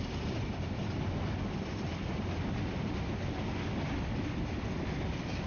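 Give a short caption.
A long freight train of aggregate hopper wagons rolling past, its wheels clattering steadily over the rail joints.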